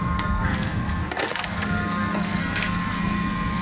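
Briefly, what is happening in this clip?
Small electric motor of a model drilling rig running steadily with a constant hum and whine.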